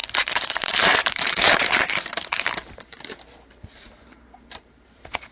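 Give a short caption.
A trading card pack wrapper being torn open and crinkled.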